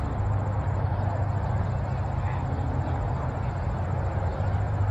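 Steady low rumble of open-air background noise, with no distinct events.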